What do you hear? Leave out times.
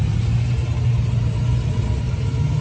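Off-road truck engine revving up and down as a lifted Jeep Gladiator crawls over boulders.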